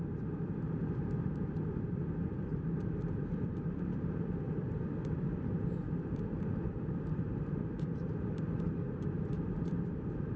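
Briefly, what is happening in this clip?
Steady cabin noise of an Airbus A321 heard from a window seat over the wing during descent: the IAE V2500 turbofan engines and rushing airflow as one even rumble with a low hum. Faint clicks and ticks are scattered through it.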